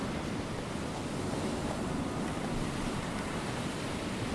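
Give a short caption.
Ocean surf.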